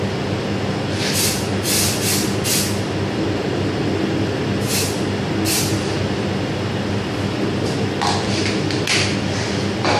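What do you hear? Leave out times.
Short hissing spray bursts in quick runs of two to four, over a steady electrical hum of kitchen machinery. A few sharp clicks.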